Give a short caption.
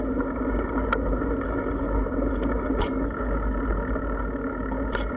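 Riding noise of a bicycle picked up by a camera mounted on the bike: a steady rumble and hum from the tyres rolling over brick paving and park paths.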